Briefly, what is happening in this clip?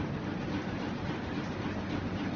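Web offset press line and its web stacker running: a steady mechanical clatter over a low hum, with no change in pace.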